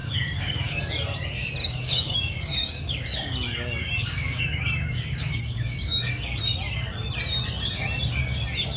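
A dense chorus of caged songbirds singing at once: overlapping whistled phrases and quick chirps with no break, among them the songs of oriental magpie-robins (kacer).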